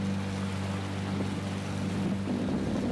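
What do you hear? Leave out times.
Small boat's motor running steadily, a constant low hum, with irregular gusts of wind noise on the microphone.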